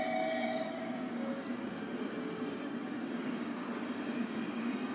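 Train running along the platform: a steady rumble of wheels and running gear, with thin whining tones that mostly fade about a second in.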